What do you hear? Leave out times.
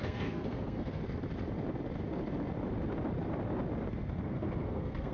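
Motorcycle ride at speed: loud, steady wind rush on the microphone over the engine and road noise.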